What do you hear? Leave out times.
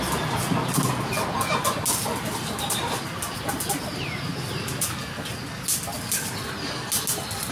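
Small knife peeling a raw potato by hand: short, sharp scraping clicks at irregular intervals as the blade takes off strips of skin.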